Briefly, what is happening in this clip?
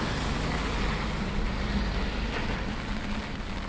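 Rain falling on a wet city street.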